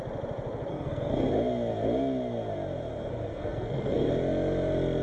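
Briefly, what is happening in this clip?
125cc motorcycle engine pulling away from a standstill and accelerating, the pitch climbing and dropping repeatedly as it revs through the gears.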